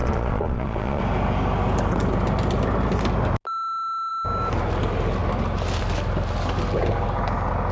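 An engine running steadily at idle, with scattered clicks and rustles. About three and a half seconds in, the sound cuts out for under a second while a steady high beep sounds, then the engine comes back.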